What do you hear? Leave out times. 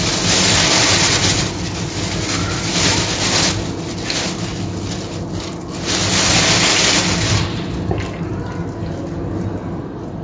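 Thin plastic freezer bags rustling and crinkling in bursts as chopped tomatoes are ladled into them.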